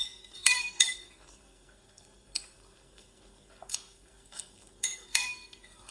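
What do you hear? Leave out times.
Steel spoon scraping and clinking against a glass bowl in short clusters of sharp, ringing clinks, with quieter chewing in between.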